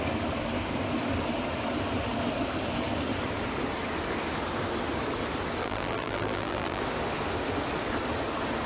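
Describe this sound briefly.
Mountain stream rushing steadily over rocks, with a small waterfall spilling into a pool, heard close at the water's edge.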